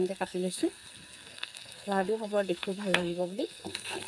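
Pork pieces sizzling in a pan as a spatula stirs them, a steady hiss of frying. A person talks over it twice, once at the start and again from about halfway through, louder than the frying.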